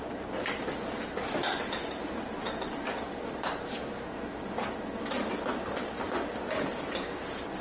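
Buttons on a cash machine's keypad being pressed: a dozen or so short, sharp clicks at an uneven pace, the loudest about two seconds in.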